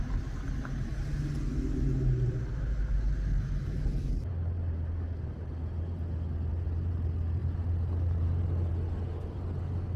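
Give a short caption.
Car engines running at low speed, a steady low rumble from slow-moving traffic, with the sound changing abruptly a few times.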